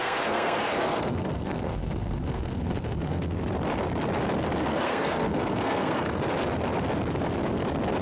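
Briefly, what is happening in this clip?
Rushing freefall wind blasting across a camera microphone during a tandem skydive: a loud, steady rush of air.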